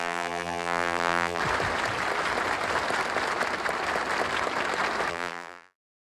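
Audience applauding, a dense steady clatter of many hands that cuts off abruptly about five and a half seconds in.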